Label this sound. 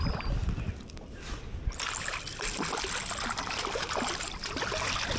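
water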